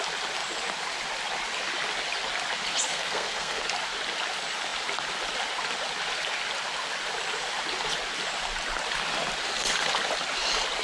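Shallow creek running over a gravel riffle: a steady rush of flowing water, with a few faint ticks.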